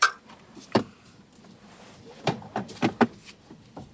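Scattered short clicks and knocks inside the cab of a Nissan e-NV200 electric van as it sets off, ending in a louder knock. There is no engine running beneath them.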